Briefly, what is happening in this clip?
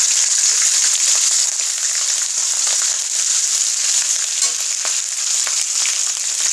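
Green chilies and whole spices sizzling in hot oil in an aluminium karai: a steady high sizzle with small crackles, stirred with a metal spatula that clicks and scrapes against the pan.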